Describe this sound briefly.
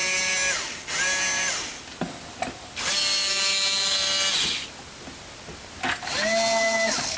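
Small geared DC motors of toy robot arms whining in start-stop bursts as the arm joints and grippers move.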